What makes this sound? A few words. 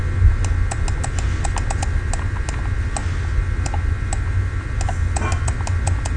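computer clicks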